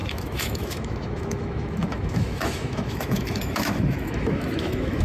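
Steady low rumble of city traffic and street noise, with several sharp clicks and jingles scattered through it.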